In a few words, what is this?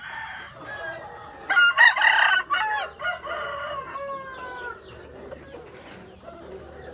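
rooster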